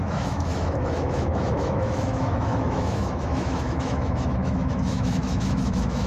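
Hand sanding of filler primer on a car's front wing: abrasive paper on a block rubbing back and forth over the panel in repeated strokes, a steady rasping scrub.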